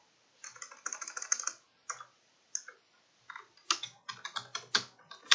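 Typing on a computer keyboard: after a brief pause, a quick run of keystrokes about half a second in, a few single taps, then a denser run of keystrokes near the end.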